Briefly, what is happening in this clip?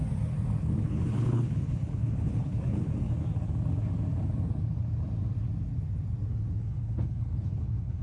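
Engines of modified street cars rumbling as they drive slowly past one after another.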